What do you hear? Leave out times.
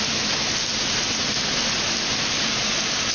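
Bacon-wrapped filet mignon sizzling on a commercial kitchen grill, with food frying in a pan on the range: a steady hiss.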